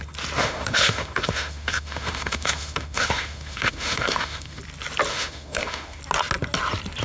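A metal spoon scraping and knocking against a wok as raw chicken pieces are turned in oil: irregular sharp clinks and short scrapes.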